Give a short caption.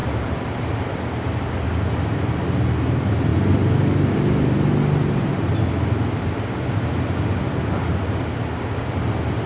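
Street traffic.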